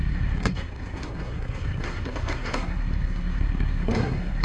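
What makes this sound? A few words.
excavator engine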